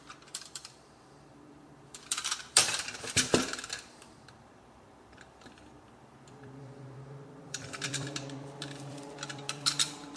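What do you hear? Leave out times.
Light clicks and knocks of a metal toy truck being handled and turned over in gloved hands, its wheels and body tapping against the wooden bench.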